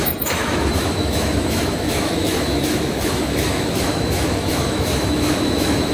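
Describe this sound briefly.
Spiral paper-tube winding machine running steadily as it forms a 24-ply, 146 mm paper tube: an even mechanical noise with a faint, regular ticking and a faint steady high whine.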